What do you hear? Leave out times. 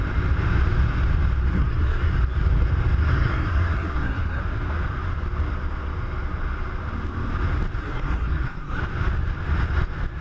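BMW R1200GS Adventure's boxer-twin engine running steadily as the bike rides along a gravel track, with wind rushing over the microphone.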